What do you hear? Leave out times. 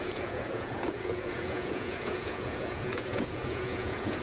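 Electric tramcar on a 2 ft 9 in narrow-gauge line running along the track, its motor whine rising slowly and steadily in pitch as it gathers speed. Over a steady rolling rumble come scattered clicks and knocks from the wheels on the rails.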